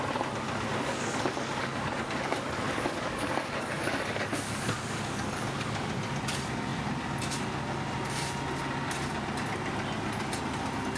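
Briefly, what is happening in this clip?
Wirtgen W120F cold planer running steadily while milling off old asphalt: a constant deep engine hum under a broad noise.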